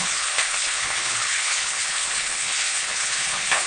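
Raw chicken pieces sizzling steadily in hot oil in a nonstick frying pan as they are stirred with a metal spoon, which clinks against the pan twice, about half a second in and near the end.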